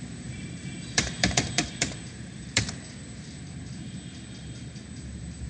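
Computer keyboard being typed on: five quick keystrokes, then two more about a second later, over a steady low hum.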